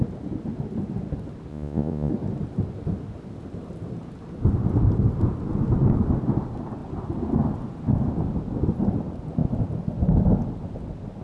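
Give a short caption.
A thunderclap breaking suddenly.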